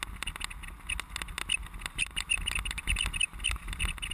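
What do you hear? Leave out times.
Bicycle-mounted camera jolting over a rough dirt cyclocross course: continuous rattling and knocking from the bike and mount, with a low wind rumble on the microphone and tyres on dirt.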